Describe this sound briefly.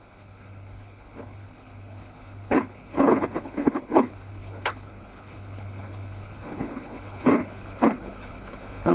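Yaesu FT-736R transceiver's receiver hissing and humming steadily while its channel is stepped.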